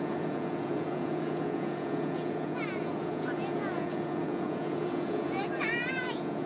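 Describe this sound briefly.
Airliner cabin noise while taxiing: a steady engine and air-system drone with a constant low hum that does not rise or fall.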